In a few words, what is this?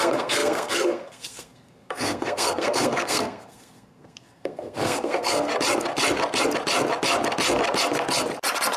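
carving tool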